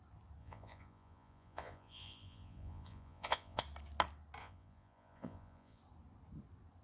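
A serving spoon scraping and clinking against a karahi pan and a plate as the curry is dished out, with a cluster of sharp clinks about three to four seconds in.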